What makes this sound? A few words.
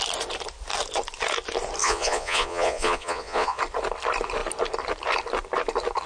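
chewing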